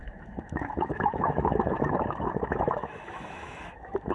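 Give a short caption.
Scuba regulator breathing heard underwater.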